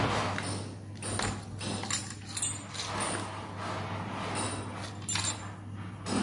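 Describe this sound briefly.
Keys on a ring jangling and clinking against a metal godown door lock as it is picked up and turned over by hand, with scattered small knocks, over a steady low hum.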